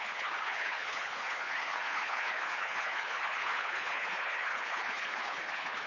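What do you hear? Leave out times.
Audience applauding: a steady, even round of clapping from a large seated crowd.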